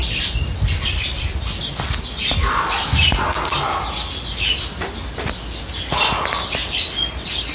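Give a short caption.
Small birds chirping, with short high chirps repeating throughout.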